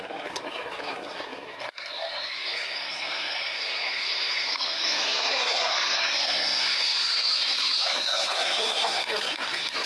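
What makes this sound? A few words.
jet engine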